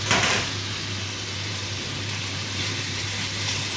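Chicken pieces frying in a pot with a steady sizzling hiss, over a steady low hum. There is a single sharp knock a little under half a second in.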